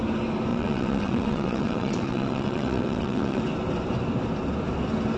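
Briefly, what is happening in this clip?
Steady engine and road noise inside a vehicle cruising at highway speed, with a constant low hum.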